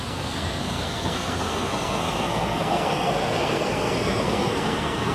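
Steady road traffic noise: a low engine hum with tyre noise that swells a little in the middle and eases off.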